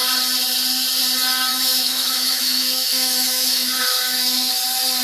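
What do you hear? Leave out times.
Air-powered cleaning gun with a spinning brush head scrubbing an alloy wheel. It gives a steady pitched hum under a strong hiss of air and spray.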